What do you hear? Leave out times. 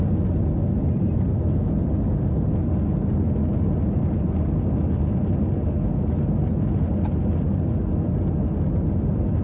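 Airbus A320's jet engines at takeoff thrust, heard from inside the cabin as a loud, steady low rumble during the takeoff roll down the runway.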